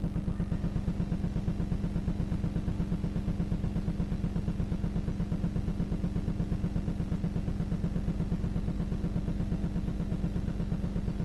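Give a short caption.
A steady low mechanical drone with a fast, even pulse, unchanging in pitch and level throughout.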